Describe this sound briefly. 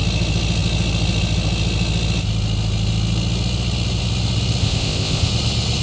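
Cold 6.6-litre LBZ Duramax V8 turbo diesel in a 2006 GMC pickup running steadily just after a cold start at well below zero.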